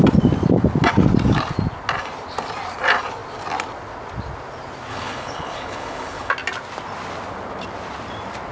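Slotted metal spatula stirring and scraping around a large metal stockpot of hot spiced water for about two seconds, followed by a few scattered metallic clinks. Near the end a glass lid clinks down onto the pot.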